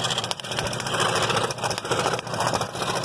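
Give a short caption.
Scroll saw running steadily, its reciprocating blade cutting through thin plywood.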